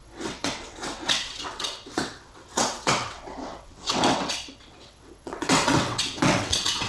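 Box cutter slitting the packing tape on a cardboard shipping box: a run of short, sudden scrapes and rasps of blade and tape on cardboard. The cardboard flaps are then pulled open, with the loudest scrapes about five and a half to six and a half seconds in.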